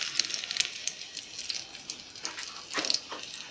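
Hot oil crackling and spitting in a frying pan, thinning out after about two seconds, then a few soft knocks near the end.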